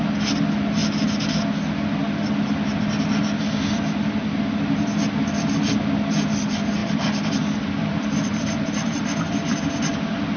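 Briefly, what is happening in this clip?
Graphite pencil scratching on paper in runs of short sketching strokes, with pauses between the runs, over a steady low hum.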